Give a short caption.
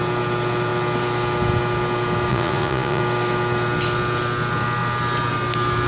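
Steady electrical mains hum with several steady tones, unchanging throughout, with a few faint clicks scattered through it.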